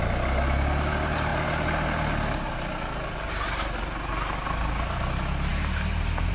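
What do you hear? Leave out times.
Heavy vehicle engine running steadily, a low hum, with a few faint knocks.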